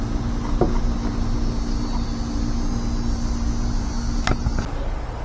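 Electric power tool running steadily while shaping the edges of a plywood body, with a steady hum; a sharp click comes about four seconds in and the motor cuts off just after.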